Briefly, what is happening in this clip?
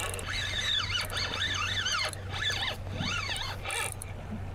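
Spinning reel's drag slipping and buzzing as a hooked fish, a large stingray, pulls line off in runs.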